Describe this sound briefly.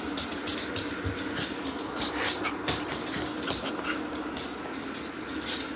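Shetland sheepdog whining and panting for attention.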